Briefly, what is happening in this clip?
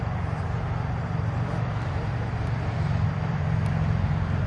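Car engine running with a steady low hum.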